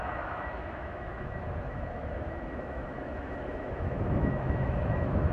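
Bombardier Global 7500 business jet's GE Passport turbofans running at low thrust as it rolls slowly after landing. A steady high whine sits over a jet rush and low rumble, and the rumble grows louder about three and a half seconds in.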